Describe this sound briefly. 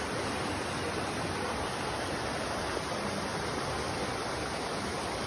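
Mountain stream rushing and splashing over boulders: a steady, unbroken rush of water.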